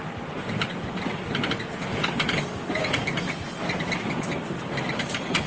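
Cabin noise inside a moving coach bus in heavy rain: a steady low drone of engine and road, with frequent light clicks and rattles.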